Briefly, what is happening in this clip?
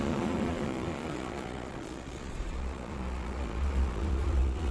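Hino Ranger dump truck's diesel engine running on the move, a loud low drone with heavy road and wind noise through the open cab window.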